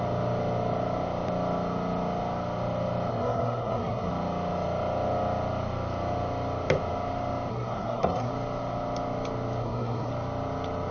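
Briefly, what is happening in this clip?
A steady machine-like hum made of several constant tones.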